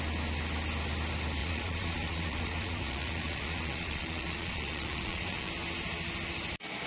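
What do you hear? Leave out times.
Sawmill band saw and its drive running steadily, a loud continuous mechanical din with a low hum underneath, while a trembesi log slab is fed through it on a hand-wheeled carriage.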